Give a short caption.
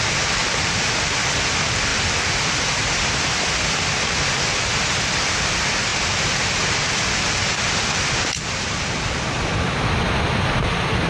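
Rushing water of a rain-swollen valley stream: a steady, even hiss.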